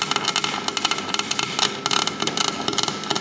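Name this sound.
welder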